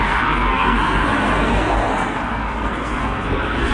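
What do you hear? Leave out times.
Road traffic.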